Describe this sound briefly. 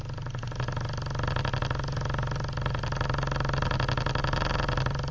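Hyundai Galloper 4x4's engine running steadily while it climbs a rough dirt track, heard from inside the cabin.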